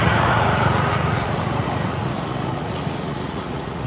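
Motor vehicle engine humming, growing steadily fainter.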